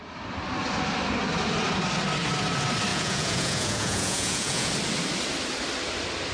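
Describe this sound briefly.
A jet airliner, a Singapore Airlines Airbus A380 with its gear down on landing approach, passing low overhead.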